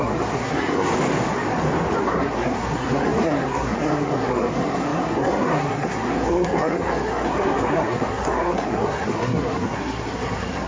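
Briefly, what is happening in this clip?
Electric commuter train running at about 80 km/h, heard from inside the carriage: a steady rumble of wheels on rail and running gear.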